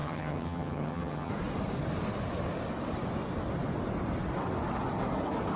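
Surf washing up a sandy beach, with wind rumbling on the microphone.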